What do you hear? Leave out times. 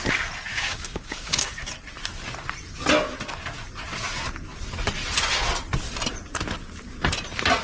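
Irregular knocks, scrapes and clatter as freshly baked round loaves are taken from a wood-fired oven and set down on a wooden table, with a steady low rumble underneath.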